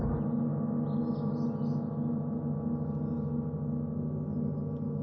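Several large gongs ringing together, a dense shimmer of many steady overlapping tones. The deepest hum drops away about half a second in, and the rest slowly fades.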